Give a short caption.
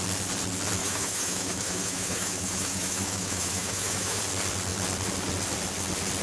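Ultrasonic cleaning tank running with water flowing through it: a steady hum with an even hiss of moving water and a faint, constant high whine.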